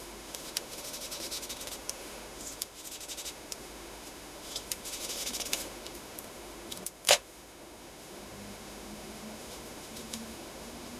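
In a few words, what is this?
marker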